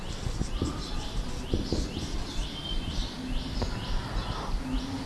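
A bird chirping over and over, about twice a second, together with the faint scratch of a marker writing on a whiteboard.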